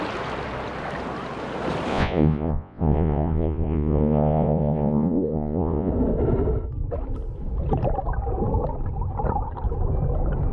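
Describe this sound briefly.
Small surf waves splashing and washing over a camera at the waterline.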